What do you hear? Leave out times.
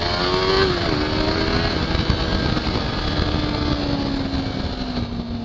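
2018 Yamaha R3's 321 cc parallel-twin engine running at low revs.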